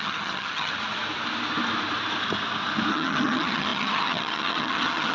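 Model trains running on the layout: a steady rushing running noise, with a sharp click about two and a half seconds in.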